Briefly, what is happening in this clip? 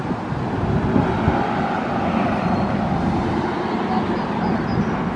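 Outdoor road traffic noise: a vehicle passing.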